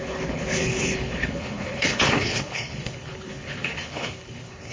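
A door banging shut about two seconds in, with a fainter knock about four seconds in, amid rustling from a phone camera being carried.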